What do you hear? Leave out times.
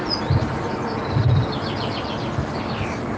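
A crow cawing.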